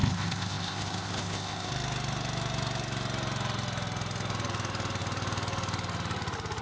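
Small single-cylinder engine of a walk-behind mini power tiller running steadily as its rotary tines work in wet mud.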